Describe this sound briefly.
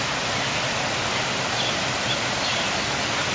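Steady rushing of running water, even throughout, with brief faint high chirps of small birds scattered through it.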